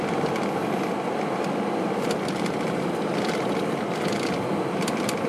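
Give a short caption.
Steady cabin noise of a car driving along a road: an even rumble of engine and tyres on asphalt.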